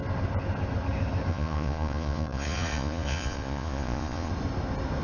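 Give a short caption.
Amtrak passenger train passing close by: a steady rumble of the cars and a GE Genesis diesel locomotive on the rails, with wheel squeal and a few sharp clicks over rail joints.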